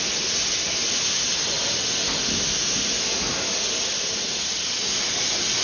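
Airbrush spraying paint, a steady high hiss of air and paint.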